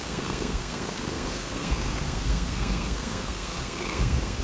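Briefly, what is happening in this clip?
Domestic cat purring faintly, a low steady rumble, while being stroked.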